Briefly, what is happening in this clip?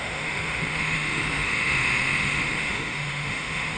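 Jet ski engine running under way, its note stepping up and down as the throttle changes, over the rush of water and spray against the hull.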